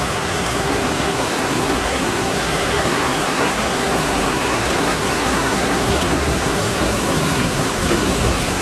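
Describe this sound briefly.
Extremely heavy monsoon rain pouring down steadily.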